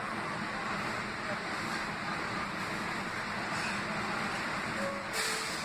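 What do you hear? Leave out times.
Running noise heard inside a moving Kawasaki R188 subway car, mixed with the chatter of passengers.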